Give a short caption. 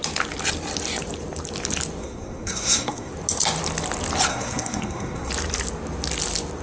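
A metal spoon stirring and folding chopped egg into chicken salad in a plastic bowl, with a few sharp clicks of the spoon against the bowl.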